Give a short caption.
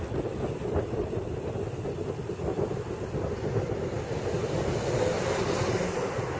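Wind buffeting the microphone and road noise from a camera riding on a road bike rolling over asphalt: a steady rumble.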